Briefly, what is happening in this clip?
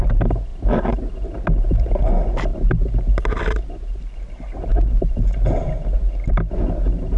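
Underwater sound picked up by a camera housing mounted on a speargun: a heavy low rumble of water moving past the housing, with many sharp clicks and knocks.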